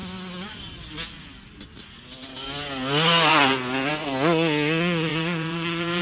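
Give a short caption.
Motocross dirt bike engines revving up and down through the gears as bikes ride past, the sound swelling and fading with each of about five passes.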